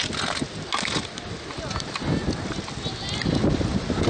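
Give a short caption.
Footsteps on gravel and a murmur of voices outdoors.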